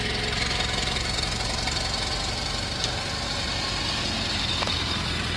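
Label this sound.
car engine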